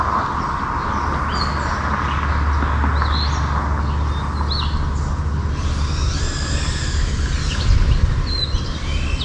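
Outdoor ambience: birds chirping over a steady low rumble, with a brief low thump about seven and a half seconds in.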